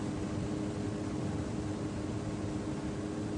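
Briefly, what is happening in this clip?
Rice huller (paddy husking machine) running steadily with a low mechanical hum, paddy grain circulating through it as husking begins.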